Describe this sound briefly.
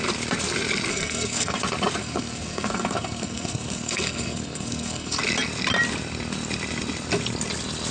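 Dishes being washed in a stainless steel kitchen sink: the tap runs in stretches while utensils and dishes clink and knock against the sink and each other.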